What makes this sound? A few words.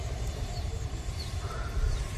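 splash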